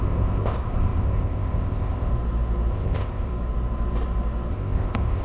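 Steady low rumble with a thin steady whine behind it. Over it come a few soft brushing strokes as a comb is drawn through a bundle of wavy human hair, and one sharp click about four and a half seconds in.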